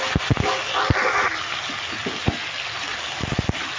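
Skin-on chicken pieces sizzling in hot oil in a kadhai, with many sharp crackles of spitting oil and a brief louder burst of sizzle about a second in; a metal spatula stirs them near the end.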